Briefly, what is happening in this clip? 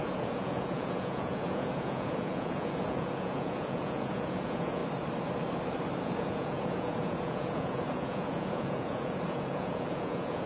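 A steady, even mechanical drone with a constant hum in it.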